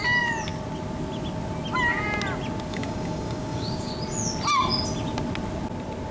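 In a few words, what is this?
animal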